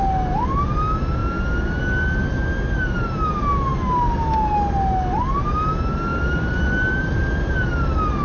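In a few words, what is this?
siren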